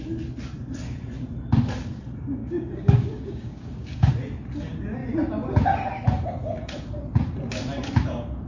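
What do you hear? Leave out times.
A string of about seven sharp, dull thuds at uneven intervals, with men's voices.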